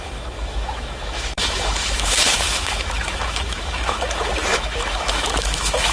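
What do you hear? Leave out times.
A forest stream trickling.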